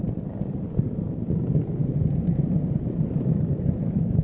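O gauge model locomotive running along the track with the microphone riding on it: a steady low rumble of the motor, gears and wheels on the rails, with occasional light clicks.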